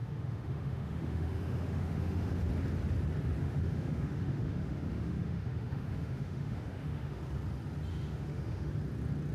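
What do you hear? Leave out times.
Steady city street traffic: the running engines and tyre noise of passing vehicles make a continuous rumble. A few short high-pitched tones come through now and then.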